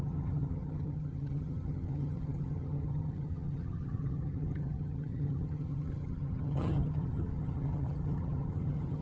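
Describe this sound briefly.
Steady low rumble of a car's engine and tyres on wet pavement, heard from inside the cabin while driving.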